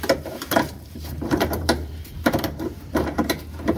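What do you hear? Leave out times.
Irregular runs of metallic clicks, knocks and rattles from a wrench being worked on the drive pulley nut of a GE washer, the pulley shifting as it is turned.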